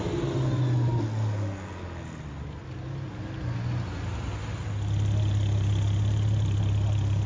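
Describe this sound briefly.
TechArt Porsche Cayman GT Sport's tuned 3.8-litre flat-six, through a loud exhaust: revved and accelerating several times, its pitch climbing and falling back.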